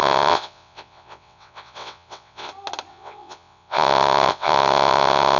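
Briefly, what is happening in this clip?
Airsoft rifle firing on full auto: a short burst.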